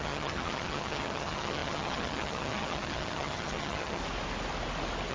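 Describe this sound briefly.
Small mountain stream rushing over and around boulders in a shallow riffle: a steady, even rush of water.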